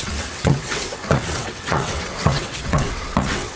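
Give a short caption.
Glue stick dabbed and rubbed on paper over a cutting mat.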